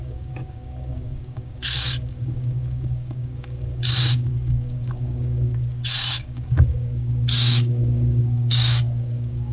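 Barn owlets giving their hissing food-begging 'snore' calls, seven short hisses one to two seconds apart, over a steady low electrical hum.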